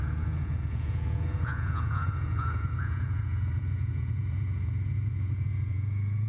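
Honda VFR750's V4 engine running steadily while the motorcycle cruises, a steady low drone with wind and road noise.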